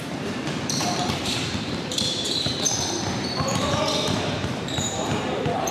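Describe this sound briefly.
Basketball game on a hardwood gym floor: the ball bouncing and players' feet on the court, with short high squeaks and players shouting to each other, all echoing in the large hall.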